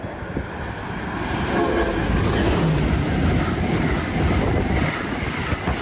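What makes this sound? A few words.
passenger train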